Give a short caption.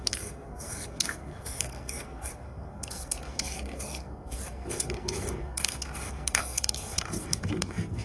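Cloth rubbing over the painted rim of an old washing mangle's cast-iron wheel: quick, irregular scratchy strokes over a steady low hum.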